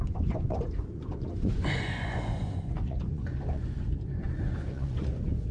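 Wind on the microphone over a steady low hum, with knocks and handling noise from a trevally being unhooked on a boat deck, and a brief rasping sound about one and a half seconds in.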